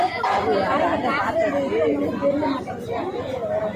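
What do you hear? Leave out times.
Several people talking at once, overlapping voices in a steady chatter with no single clear speaker.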